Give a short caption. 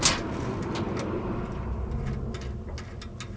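A wrench working a nut on a bolt: a few sharp metallic clicks and knocks.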